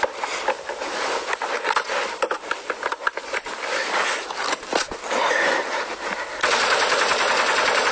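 Automatic fire from an AK-pattern rifle: a long, rapid string of shots that cuts off abruptly near the end.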